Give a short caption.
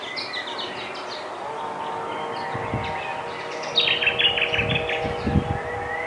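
Garden birds chirping and calling on and off throughout.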